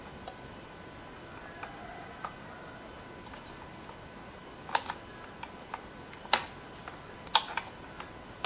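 Light, scattered clicks and taps of plastic parts being handled during the disassembly of a steam iron's plastic housing, over faint room tone; the clicks come sparsely at first and sharper and closer together in the second half.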